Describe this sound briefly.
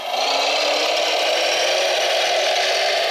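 Radio-controlled Volvo wheel loader working on gravel: a steady whining motor sound whose pitch dips and climbs back several times as it drives and works its bucket.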